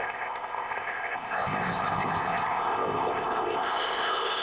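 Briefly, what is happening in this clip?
Scuba diver breathing through a regulator underwater.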